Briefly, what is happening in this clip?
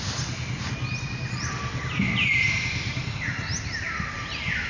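A chorus of birds calling: many short, high chirps, each falling in pitch, overlapping without a break, over a low steady rumble.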